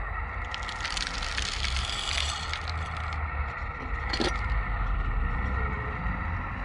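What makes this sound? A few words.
gravel pouring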